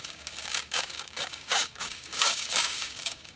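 Aluminium foil being pulled off its roll and torn, crinkling and ripping in a quick string of sharp rustles.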